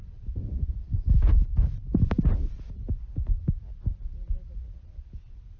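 A run of deep, heavy booms and thuds, loudest a second or two in, then thinning out into weaker, scattered thumps.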